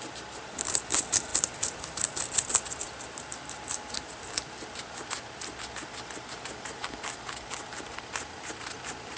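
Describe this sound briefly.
Guinea pig gnawing and crunching a raw carrot held in a hand.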